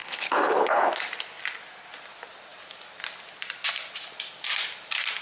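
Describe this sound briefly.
Pastry brush dabbing olive oil onto soft tofu cubes on baking parchment.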